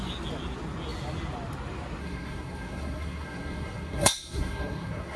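Golf driver striking a teed ball: one sharp crack about four seconds in, with a fainter crack near the start, over a steady driving-range background murmur.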